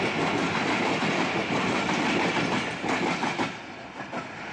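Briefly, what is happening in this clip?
Passenger express coaches of a Pakistan Railways train running through a station without stopping, the wheels on the rails making a loud, steady noise.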